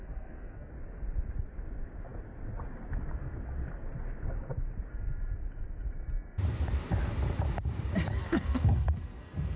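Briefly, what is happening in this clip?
Muffled wind rumble on the microphone with river water noise around the kayak while a hooked bass is fought at the boat.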